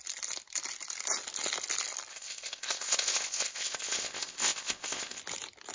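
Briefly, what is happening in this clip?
Thin clear plastic bag holding Lego minifigure parts crinkling and crackling as fingers work and pull it open.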